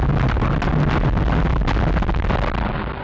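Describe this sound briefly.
Rally car engine running hard, heard from inside the cabin, with loud road noise and a steady patter of sharp clicks and knocks.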